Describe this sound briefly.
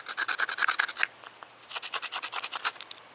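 Stone scraping on stone.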